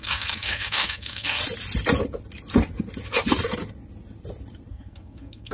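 Packaging being torn open and crinkled by hand for about four seconds, followed by a few lighter rustles and ticks.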